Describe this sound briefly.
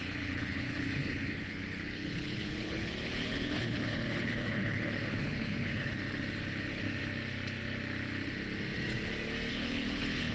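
Honda Africa Twin XRV750's V-twin engine running on a gravel descent, its pitch rising and falling with the throttle over a steady rushing noise.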